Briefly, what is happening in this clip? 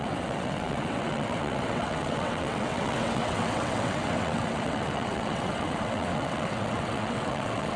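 Steady noise of running engines and road traffic, with no distinct events.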